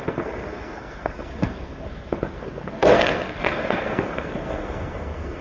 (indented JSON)
{
  "title": "New Year's fireworks, Severodvinsk, Russia - New Year's fireworks",
  "date": "2014-01-01 00:20:00",
  "description": "New Year's fireworks.",
  "latitude": "64.54",
  "longitude": "39.78",
  "altitude": "7",
  "timezone": "Europe/Moscow"
}